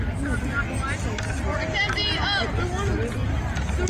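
Distant voices of several people talking and calling out, too faint to make out words, over a steady low rumble of wind on the microphone.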